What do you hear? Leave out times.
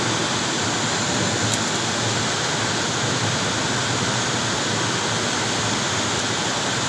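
Steady road and wind noise from a car driving along.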